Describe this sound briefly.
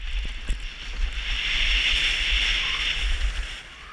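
Downhill mountain bike descending a dirt and gravel trail: wind buffeting the helmet-mounted microphone, the tyres hissing over loose gravel and the bike rattling, with several sharp knocks over bumps.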